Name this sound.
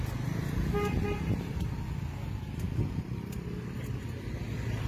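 vehicle horn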